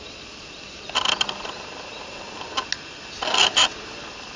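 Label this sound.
rustling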